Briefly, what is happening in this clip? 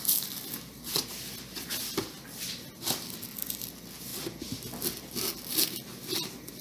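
Cardboard and packing tape being torn and pried apart by hand as a sealed shipping box is forced open: a run of short, irregular rips and scrapes.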